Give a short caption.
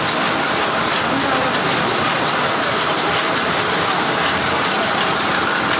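Multiend silk reeling machine running: a steady mechanical clatter of meshing gears and turning reels, with many fine rapid ticks.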